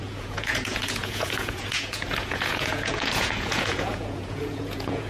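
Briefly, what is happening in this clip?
Clear plastic shrink-wrap being torn and peeled off a new phone box: an irregular run of crinkles and crackles.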